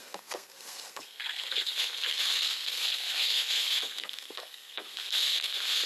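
Scattered light knocks and clatter, then a steady rustling from about one and a half seconds in, with more small clicks through it: handling and movement noise as a boat is stopped at the bank.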